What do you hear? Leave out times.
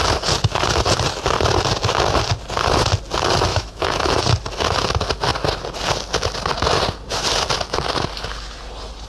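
Soft fluffy objects brushed and rubbed against the ears of a binaural microphone.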